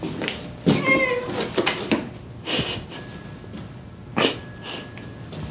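A long-haired domestic cat meowing once, about half a second in, a short call that rises and falls, typical of a cat asking for attention. Several brief scuffing or rustling noises come before and after it.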